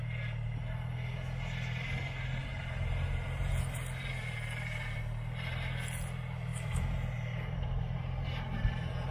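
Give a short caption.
Engine of a lifted Toyota Hilux pickup running at low revs as it crawls down a steep dirt slope toward the microphone, growing louder as it nears; the engine note drops just before it passes.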